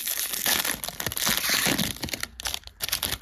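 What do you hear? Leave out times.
Foil wrapper of a Topps baseball card pack being torn open and crinkled.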